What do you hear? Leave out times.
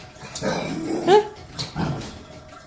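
French bulldog growling and grumbling at its own reflection as if at a strange dog.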